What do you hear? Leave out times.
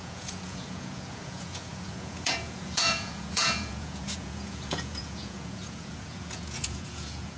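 Metal clanks and clinks of steel hand tools and truck front-axle parts being handled.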